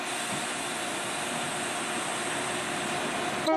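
Irish Rail 22000 class diesel multiple unit with its engines running, a steady drone with a thin high whine. Near the end a short, loud blast of the train's horn.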